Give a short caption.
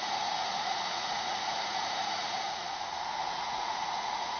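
Handheld hair dryer running steadily on its low heat setting: a continuous rush of air with a steady whine, blowing warm air onto a headphone earpad to make it pliable.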